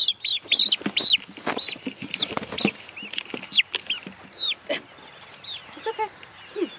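Young chicks peeping in quick, arched high calls, several a second, as they are caught and held by hand. The calls thin out in the second half, with a few lower squawks and some knocks.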